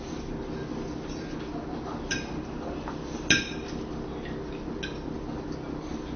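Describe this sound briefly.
Scattered clinks of forks against plates during a meal.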